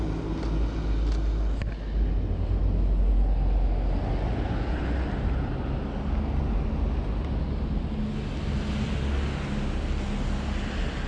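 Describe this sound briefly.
Street traffic on a wet road: cars passing with a tyre hiss that swells and fades several times, over a steady low rumble.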